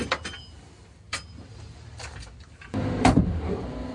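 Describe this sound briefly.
Irregular metallic clanks, knocks and scrapes as steel scissor jacks are released and handled under the boat's deck beams.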